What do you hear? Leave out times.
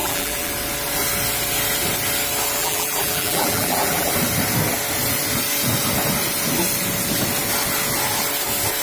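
High-pressure washer jet spraying against a vehicle's tyre, wheel arch and underbody.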